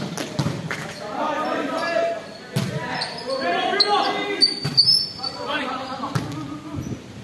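Volleyball rally in a large echoing hall: the ball is struck several times with sharp slaps, and players shout calls to each other between the hits.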